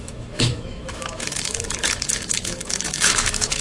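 A single sharp snap about half a second in, then the crinkling and tearing of a foil trading-card pack wrapper (2019 Panini Score football) being pulled open, growing busier toward the end.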